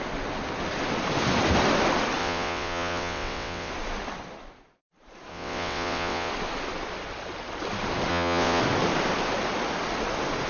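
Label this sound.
ocean waves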